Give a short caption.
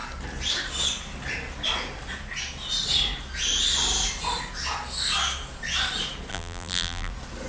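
Piglets squealing and squeaking in many short, overlapping calls as they suckle at a sow, over a steady low hum.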